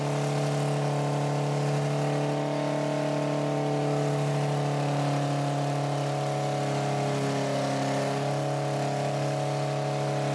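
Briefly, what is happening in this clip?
Volkswagen bay-window bus's engine revved up and down several times.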